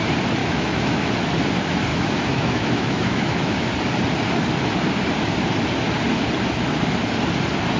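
Whitewater of a rocky stream pouring over boulders and logs: a loud, steady rush of water with no break.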